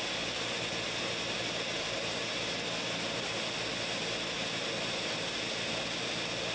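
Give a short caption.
Ninja countertop blender running at high speed, blending frozen strawberries, leafy greens and almond milk into a thick smoothie.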